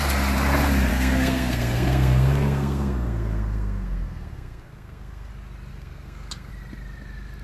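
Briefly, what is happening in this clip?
Off-road 4x4 engines, a Toyota Land Cruiser and a Suzuki Vitara, revving in repeated bursts, rising and falling, while driving through mud and water.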